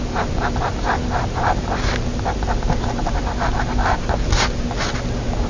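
Fine-tip ink pen scratching on sketchbook paper in quick repeated strokes, about three or four a second, as lines are drawn into a corn husk. The sound is faint.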